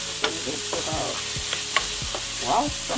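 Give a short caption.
Chopped vegetables sizzling in a nonstick skillet while a wooden spatula stirs them, with a steady frying hiss and scattered clicks of the spatula against the pan.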